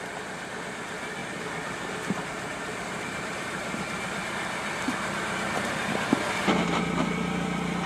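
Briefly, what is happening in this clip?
Karakat (all-terrain vehicle on low-pressure tyres) engine running.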